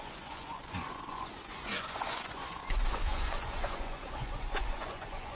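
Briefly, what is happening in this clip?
Insects chirping in a fast, steady, high-pitched pulsing trill.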